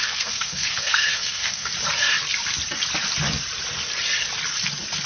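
Water running from a tap into a sink while a man splashes it onto his face with his hands, rinsing after a straight-razor shave. A short vocal sound comes just after the start.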